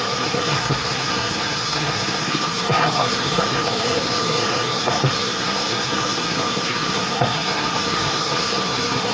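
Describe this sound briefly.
Homemade 3D printer running a print, its motors giving a steady whine.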